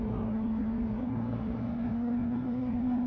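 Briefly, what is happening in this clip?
1997 Acura Integra GS-R's 1.8-litre DOHC VTEC four-cylinder engine, fitted with an aftermarket Yonaka exhaust, heard from inside the cabin while driving.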